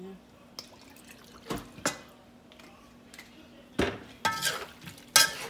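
About six sharp clinks and knocks of kitchenware, some briefly ringing: a glass sauce bottle set down on the counter and a metal spoon against a metal cooking pan. A faint steady hum runs underneath.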